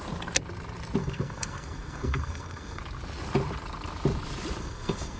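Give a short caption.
Boat motor running with a steady low hum.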